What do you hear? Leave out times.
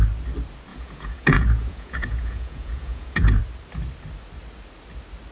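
Skateboard knocking and clacking on a mini ramp's flat bottom during flip-trick attempts.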